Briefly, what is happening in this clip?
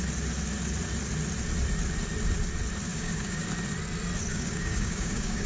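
Black & Decker GKC3630L 36 V cordless chainsaw cutting through a thick log: a steady high electric motor whine with the chain chewing through wood, the pitch dipping slightly now and then under load.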